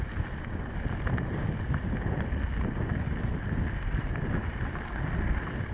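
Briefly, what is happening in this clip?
Wind buffeting the microphone of a camera on a moving mountain bike, over the rumble and rattle of knobby tyres rolling on a gravel dirt trail.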